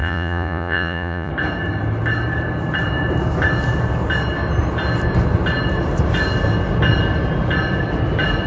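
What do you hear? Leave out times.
Amtrak passenger train rolling across a steel truss swing bridge.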